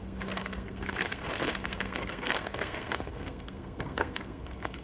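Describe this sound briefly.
Crinkling and rustling of a foil-lined snack-chip packet being opened and handled, with small crackly ticks as broken chip pieces are tipped out and set on a wooden board.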